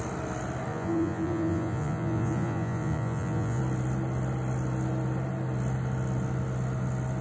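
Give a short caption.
JCB machine's diesel engine running steadily at work, with a higher tone that swells and fades several times.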